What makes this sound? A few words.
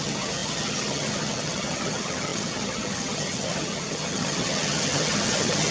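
surf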